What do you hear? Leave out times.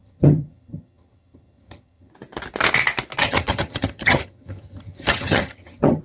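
Dust II Onyx tarot deck being riffle-shuffled by hand.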